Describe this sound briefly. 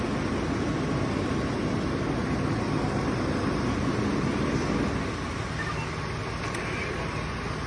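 Fire engine's diesel engine running steadily while it pumps water into the hose lines.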